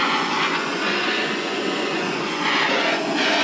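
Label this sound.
spray can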